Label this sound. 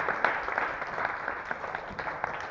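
applause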